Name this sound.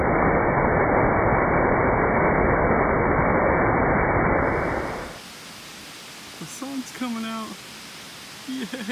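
creek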